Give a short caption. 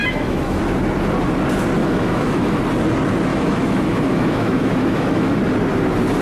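Harbour ferry's diesel engine running on board, a loud steady rumble as the ferry pulls away from the pier.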